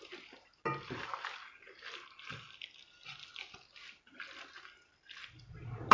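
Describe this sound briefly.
A wooden spatula stirring and scraping a thick, moist chicken-and-vegetable mixture in a metal pot, in short, irregular strokes.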